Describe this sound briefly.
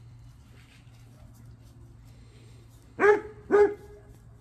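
A dog barking.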